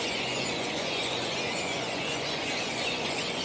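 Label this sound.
songbirds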